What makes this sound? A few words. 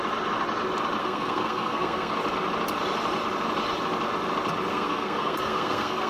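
rolling machine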